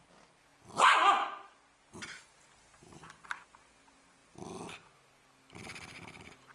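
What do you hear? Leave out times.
A small schipperke dog growling and giving short barks in a series of separate outbursts.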